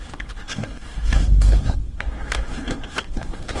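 Paper dollar bills being handled and counted out by hand: rustling of banknotes with scattered short soft clicks, and a dull low bump about one and a half seconds in.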